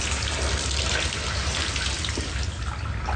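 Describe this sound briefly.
Shower running, water spattering on a body and the shower floor.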